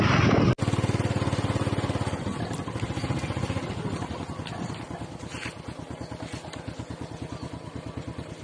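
Motorbike riding along with a loud rush of engine and wind noise, which cuts off abruptly about half a second in. After the cut comes a small motorbike engine running slowly, with a steady, rapid, even pulse.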